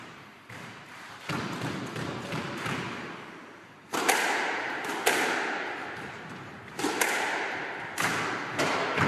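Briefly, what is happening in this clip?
A squash rally.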